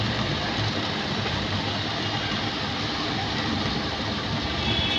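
Spinach, eggplant and potato frying in a pan with a steady soft sizzle over a low hum, swelling briefly a little before the end.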